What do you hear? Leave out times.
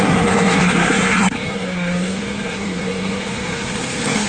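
Engine of a karakat, a low-pressure-tyre all-terrain vehicle, running under way, its pitch rising and falling as the revs change.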